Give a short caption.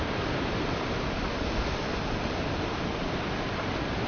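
Ocean surf on a sandy beach: a continuous rush of breaking and washing waves that slowly swells and eases, with no single sharp crash standing out.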